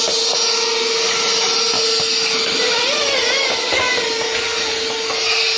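AIRSEE cordless handheld vacuum cleaner running, a steady motor whine with rushing air, as its nozzle is worked along a hardwood floor and baseboard, with a few light clicks and knocks.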